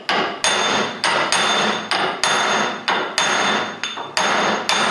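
A hammer tapping a brass drift held against a gear that is lightly press-fitted on a South Bend 10K lathe's lead screw, to drive the gear off the shaft. The taps are steady and even, about three a second, each with a short metallic ring.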